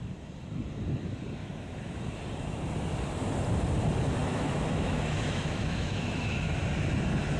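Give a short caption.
Loud jet noise from a landing Boeing 737-800's CFM56-7B turbofans as the airliner rolls out on the runway, a low rumble with two long swelling whooshes.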